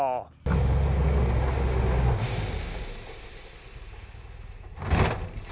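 A drawn-out 'ohhh!' cry whose pitch falls as the side-by-side goes over onto its side, cut off under half a second in. Then a low, steady rumble that fades over the next few seconds, with a short sharp knock near the end.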